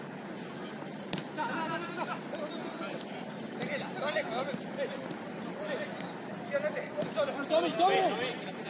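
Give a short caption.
Players shouting and calling to each other across a football pitch, distant and unintelligible.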